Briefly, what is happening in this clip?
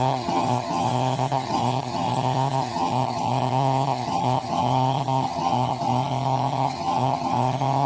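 Chainsaw cutting through a large log under load.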